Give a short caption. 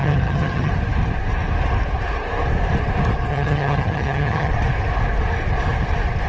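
Wind rumbling over the microphone with a steady drone from the moving ride, held at an even pace throughout.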